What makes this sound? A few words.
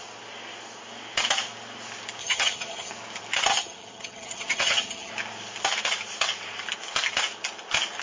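clicks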